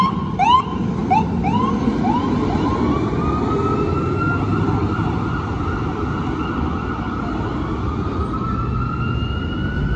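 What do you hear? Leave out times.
Fire engine siren responding code 3. Engine and traffic rumble comes first.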